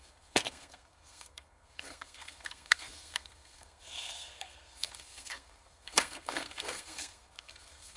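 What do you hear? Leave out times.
Stihl BG 86 handheld leaf blower being started: scattered clicks and knocks of handling, a short louder burst.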